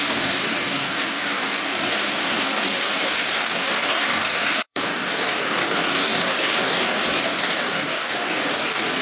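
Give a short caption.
Spirit-fired Gauge 1 Carette 'Storkleg' tinplate live-steam locomotive running with tinplate coaches on track: a fast, steady chatter of steam exhaust and wheels on the rails, with hiss.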